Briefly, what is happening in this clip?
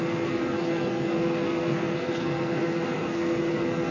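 Steady cabin noise inside a taxiing Boeing 747, its jet engines at idle: an even hum carrying two steady tones, one lower and one higher, that hold unchanged.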